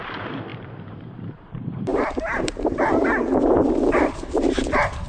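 A hunting dog barking repeatedly in short, pitched calls, starting about two seconds in after a stretch of steady noise.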